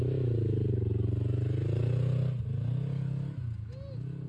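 Polaris RZR side-by-side's engine revving as it drives off on dirt, the pitch rising and falling, easing off twice and picking up again near the end.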